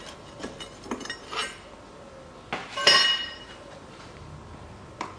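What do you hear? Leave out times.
Metal tools knocking and clinking against a Daewoo Nexia 1.5 engine's cylinder head and camshaft carrier, a handful of sharp clanks.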